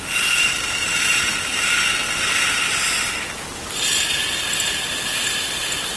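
Granulated unrefined sugar poured into a glass beaker of oil and soy milk, a grainy hissing patter against the glass. It comes in two pours: one from about half a second in lasting some three seconds, then a second after a brief pause.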